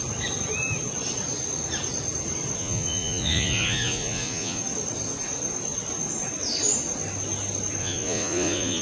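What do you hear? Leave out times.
Woodland ambience: a steady high insect trill, with scattered short bird chirps and a few quick rattling trills.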